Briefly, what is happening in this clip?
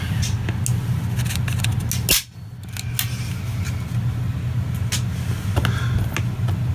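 Hard plastic clicks and knocks as tools are handled and fitted into a molded plastic tool case tray, over a steady low hum.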